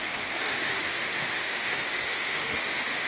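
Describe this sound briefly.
Steady rushing and splashing of a small waterfall pouring into a pool.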